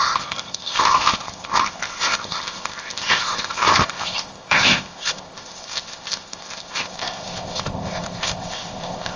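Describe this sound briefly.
Hands squeezing, folding and stretching fluffy slime, giving irregular crackly pops and tearing sounds.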